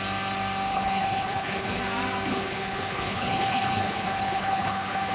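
Electric motor-driven machinery running steadily: a constant low hum with a steady whine over it.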